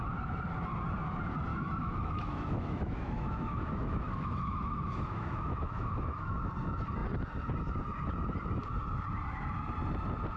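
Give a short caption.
Electric go-kart running at speed, heard from on board: a steady high motor whine that rises and falls a little in pitch, over continuous tyre rumble and hiss.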